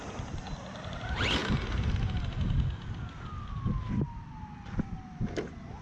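Helion Avenge 10MT RC monster truck's electric motor and drivetrain whining as it is driven on dirt. There is a short surge of throttle about one and a half seconds in, then a long whine that falls steadily in pitch as the truck coasts, rising again near the end. A few sharp knocks sit over the low rumble and scratching of the handheld camera.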